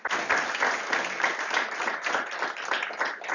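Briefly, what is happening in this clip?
Audience applauding.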